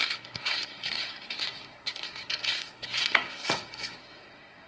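Baking paper rustling and crinkling under a wooden rolling pin, pushed back and forth in repeated swishes over a layer of warm sesame-and-honey brittle mixture to flatten it. The rolling stops about four seconds in.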